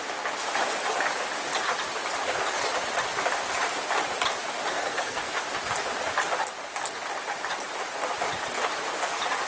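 Heavy rain falling steadily in a downpour: a dense hiss full of small, sharp drop clicks.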